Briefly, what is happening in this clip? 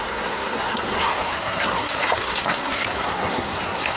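Shallow creek running over stones, with hands splashing and scooping in the water.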